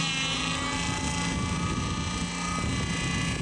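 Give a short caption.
ASV RT-120 compact track loader's diesel engine and hydraulic rotating tree saw running steadily while cutting at the base of a tree.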